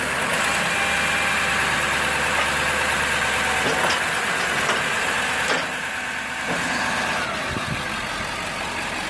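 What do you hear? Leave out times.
International T444E 7.3-litre V8 turbo diesel in a 2001 International 4700 dump truck running at idle, a steady diesel clatter with a few brief shifts in pitch.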